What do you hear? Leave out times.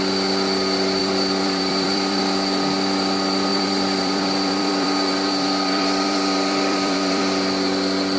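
Electric pressure washer's motor running with a steady whine.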